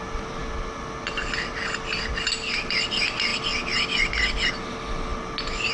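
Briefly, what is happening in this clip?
Precision-ground flat bench stone rubbed back and forth over the steel taper shank of a core drill, dressing down high spots where the shank got dinged.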